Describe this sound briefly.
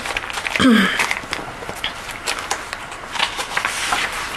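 Paper, card stock and a cellophane bag being shuffled and handled: scattered rustling and light taps.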